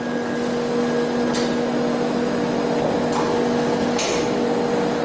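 Chocolate tempering machine running with a steady hum while chocolate pours from its spout, with a few sharp knocks and clicks spread through, the loudest near the end.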